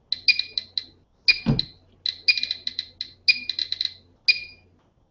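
GMC-300E Geiger counter beeping at random intervals, a few short high beeps a second, each one a particle from the radioactive check source striking its built-in Geiger-Müller tube, at a count of about 300 counts per minute. A dull knock about a second in as the unit is handled.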